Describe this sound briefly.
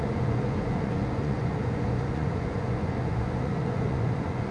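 Steady cockpit noise of a Beechcraft Premier 1A business jet on final approach: a constant low hum from its twin Williams FJ44 turbofans mixed with the rush of airflow, unchanging throughout.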